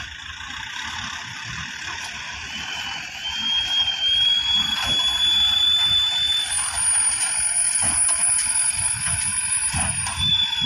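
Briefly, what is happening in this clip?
Dump trucks working on a dirt site, with a rushing noise as they tip soil from their raised beds.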